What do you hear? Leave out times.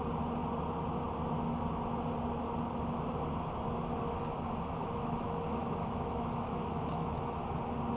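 Steady machine hum with a low droning tone over a hiss, broken by a few light clicks, some in pairs.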